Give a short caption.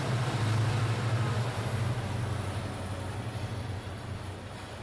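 Diesel-electric locomotive hauling a Mugunghwa passenger train past, its diesel engine droning low and steady.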